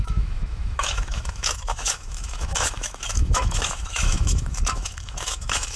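Metal long-handled sand scoop digging into wet beach gravel and pebbles: about a second in, irregular crunching, scraping strokes begin as the scoop is driven in and stones grind against its metal.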